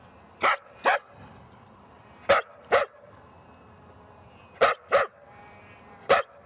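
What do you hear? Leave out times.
Dog barking in pairs.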